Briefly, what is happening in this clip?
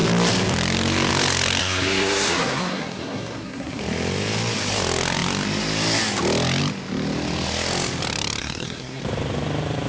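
Several sport quads (ATVs) pulling away and accelerating past one after another, their engines revving up through the gears, with the pitch climbing and dropping again and again as each machine passes.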